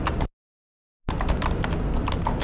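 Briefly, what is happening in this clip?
Computer keyboard typing.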